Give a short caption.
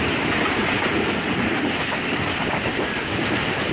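Passenger express train running at speed on the track, heard from an open coach window: a continuous rumble with wheels clattering over the rails.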